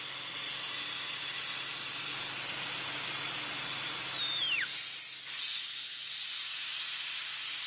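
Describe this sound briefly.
Compressed air hissing steadily from an air-line nozzle fed into the inlet of a small brass twin-cylinder model steam engine, running it on air.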